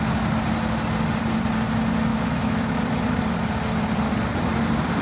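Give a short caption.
Diesel engines of a Volvo crawler excavator and an articulated dump truck running steadily with a steady hum while the excavator loads the truck.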